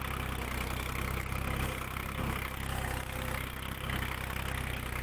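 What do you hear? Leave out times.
Tractor engine running steadily under load, pulling a tine cultivator through the soil, heard from close on board.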